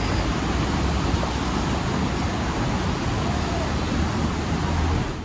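Steady rushing outdoor noise with a low rumble underneath, which cuts off abruptly about five seconds in.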